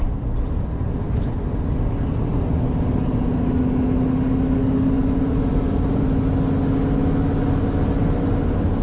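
Pickup truck driving, heard from inside the cab: a steady low engine and road rumble, with a hum that comes in about two and a half seconds in and climbs slightly in pitch.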